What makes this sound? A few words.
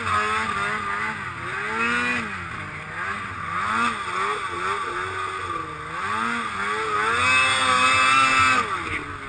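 snowmobile engine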